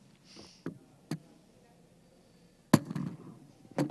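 Microphone handling noise: a short breathy hiss, then a few sharp clicks and knocks, the loudest about three seconds in with a brief low rumble after it, as a handheld microphone is picked up and readied for an audience question.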